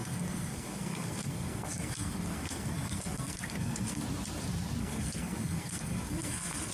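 Irregular clicks and soft crackles of a whole raw duck being handled and forced onto a wooden roasting stick, over a steady low hum.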